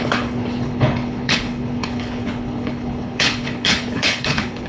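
Plastic snap clips of a Dell laptop's case clicking loose as a plastic opening pick is worked along the seam: a string of sharp clicks and snaps, the loudest about three and a half seconds in, over a steady low hum.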